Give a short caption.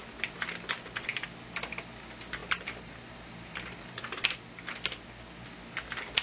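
Typing on a computer keyboard: several quick bursts of keystrokes with short pauses between them, over a steady low hum.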